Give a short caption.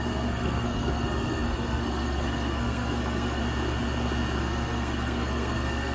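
A 2001 York central air conditioner's outdoor condensing unit running steadily: a constant hum with the rush of the top-mounted condenser fan, unchanging throughout.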